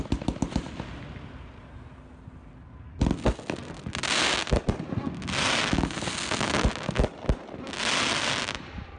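Consumer fireworks cakes (Iron Gorilla with Captain America) firing. It opens with a quick string of about eight sharp pops, then goes quiet for about two seconds. After that come repeated bangs, with three stretches of crackling in between, and two last reports near the end.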